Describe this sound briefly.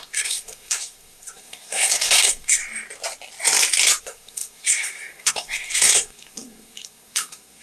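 Kitchen scissors snipping through a whole head of napa cabbage kimchi.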